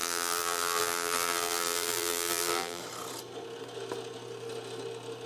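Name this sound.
drill press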